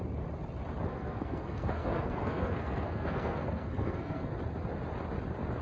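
Steady, loud wind rush buffeting the microphone as it moves along a road on a vehicle, a dense rumbling noise with no clear engine note.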